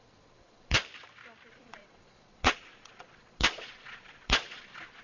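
Five shots from a Marlin semi-automatic .22 rifle, fired at uneven intervals of roughly one to two seconds, each a single sharp crack.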